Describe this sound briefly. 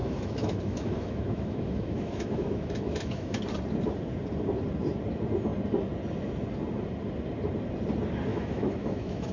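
Rhein-Ruhr Express Siemens Desiro HC electric train heard from inside the carriage while running at speed.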